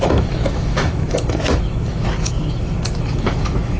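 Trading cards handled by hand: a sharp click of card stock just after the start and another about a second and a half later, with a few lighter ticks between and after as the cards are flipped and set down.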